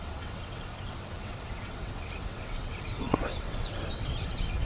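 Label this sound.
vehicle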